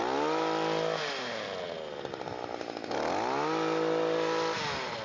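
Stihl KombiSystem power head driving a rotating sweeper-brush attachment over grass and dirt. The engine is throttled up twice, holding high speed for about a second each time and dropping back to a lower, rougher speed in between and near the end.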